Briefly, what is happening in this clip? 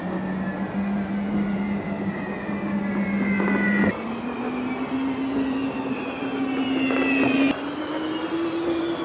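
Electric toy-car motors whining steadily. The hum jumps up in pitch in four steps and grows louder within each stretch, as the footage moves from very slow playback toward normal speed.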